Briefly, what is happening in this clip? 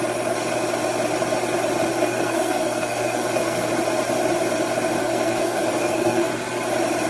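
Grizzly G0765 7x14 benchtop mini lathe running, its high-speed steel tool taking a deep cut in aluminum round stock: a steady machine hum of several tones that the lathe shrugs off easily.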